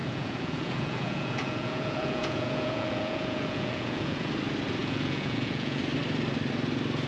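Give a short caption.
Close street traffic: motorbike and car engines running and idling in a steady hum.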